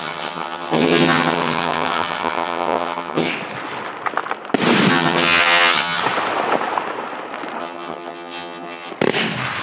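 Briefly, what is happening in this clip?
Magnus 'True Legend' 12-shot consumer firework cake firing a string of aerial shells.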